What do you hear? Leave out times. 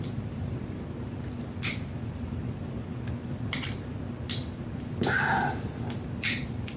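About six faint, sharp clicks at irregular intervals from a small L-shaped hex key working the ring screws of an Aero Precision scope mount, which are loosened and tightened in turn to break in the threads.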